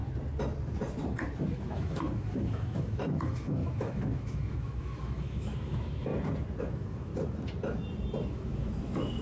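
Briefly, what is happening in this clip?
Cleaver chopping raw chicken into pieces on a wooden log chopping block.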